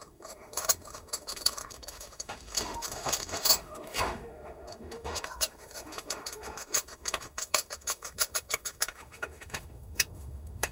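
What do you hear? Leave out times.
Screwdriver working the centre screw of a washbasin's metal drain strainer: many quick metallic clicks and scrapes.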